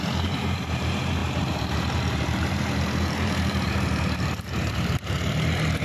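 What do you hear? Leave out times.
Swaraj 855 FE tractor's diesel engine running steadily under load as it pulls a rotavator through a flooded paddy field.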